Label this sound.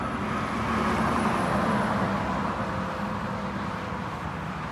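road traffic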